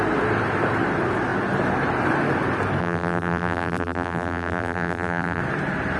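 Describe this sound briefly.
Street traffic: a motor vehicle's engine running with a low steady hum over a wash of road noise.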